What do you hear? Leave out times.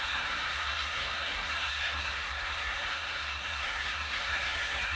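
Yamaha 600 cc single-cylinder dirt bike engine running steadily while riding, with heavy wind rumble on the microphone.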